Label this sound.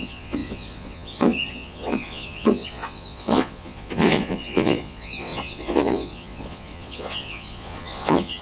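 lawn mower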